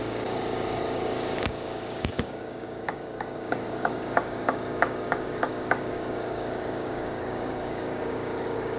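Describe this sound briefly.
Wood lathe running while a hollowing tool's cutter cuts inside a spalted-wood hollow form.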